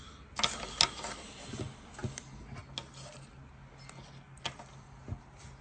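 Scattered light clicks and knocks from a small food processor motor, its metal frame and plastic fan being handled and set back down on a countertop, over a low steady hum. The motor is not running.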